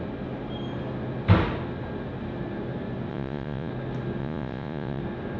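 Steady room hum with a single sharp knock about one and a half seconds in, the loudest sound here.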